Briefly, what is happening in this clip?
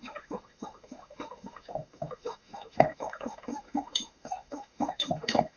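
Stainless steel wire balloon whisk beating thick gram-flour batter in a steel bowl.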